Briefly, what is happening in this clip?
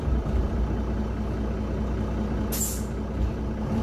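Diesel engine of a Mercedes-Benz Citaro single-deck bus, heard from inside the saloon.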